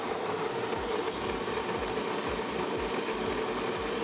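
Built-in grinder of an Otten 708 automatic espresso machine grinding coffee beans for a black coffee, a steady whirr that cuts off suddenly near the end.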